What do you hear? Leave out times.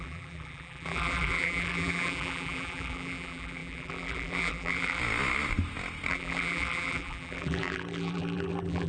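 Off-road motorcycle engine heard from an onboard camera, revving up and dropping back over and over as the bike rides a rough dirt track, with scattered knocks and clatter.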